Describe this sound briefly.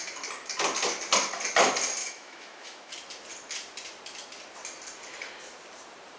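Light metallic clicks and scrapes of needle-nose pliers bending copper wires onto the screw terminals of a GFI receptacle. They come in irregular clusters, with a few sharper single ticks.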